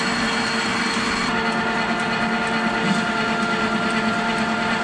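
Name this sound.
lathe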